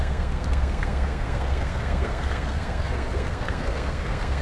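Shallow river current running over rocks: a steady rush of flowing water.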